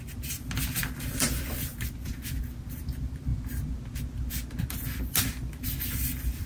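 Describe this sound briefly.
Soft desk crafting sounds.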